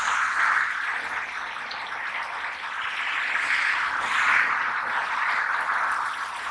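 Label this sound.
water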